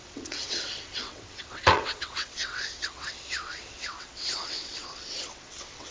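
A person whispering in short bursts, with a sharp knock about two seconds in.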